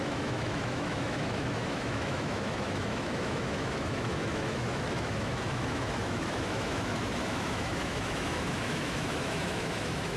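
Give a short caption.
EF510 electric locomotive running with a loud, steady noise that neither rises nor falls.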